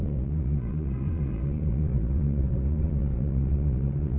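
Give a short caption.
Steady low road rumble of a car heard from inside the cabin, from the engine and tyres on the road.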